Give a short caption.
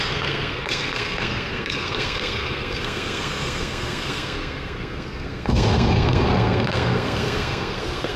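Ice-hockey skates scraping and carving on rink ice, with sharp clicks and knocks from sticks and puck throughout.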